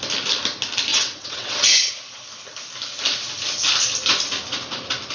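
Plastic barley packet crinkling and crackling in the hands as it is opened, in quick runs of sharp crackles, loudest about one and a half seconds in.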